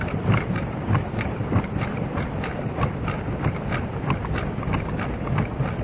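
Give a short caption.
Pedal boat moving across open water.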